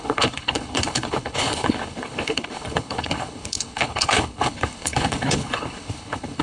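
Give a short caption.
Wiring-harness connectors and plastic console trim being handled in a car's dash opening: scattered clicks, light rattles and rustling.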